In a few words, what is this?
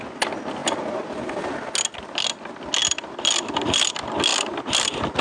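ratchet wrench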